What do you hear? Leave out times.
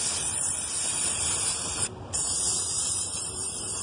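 Krylon rust-protector black spray paint hissing from its aerosol can as it coats a steel trap.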